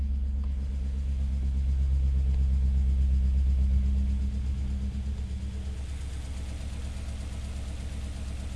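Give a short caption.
BMW M62 V8 idling on its first start after new timing chain guides and a valley pan gasket, running with a misfire on cylinder 3 but no valve-bending noises.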